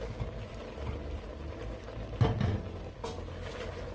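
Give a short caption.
Chicken simmering in a little water in a stainless steel pot, uncovered and stirred with a wooden spoon: bubbling and hissing.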